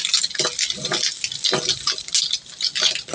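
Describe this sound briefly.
Metal costume jewellery (chains, rings and pendants) clinking and rattling in short irregular clicks as hands sort and untangle it.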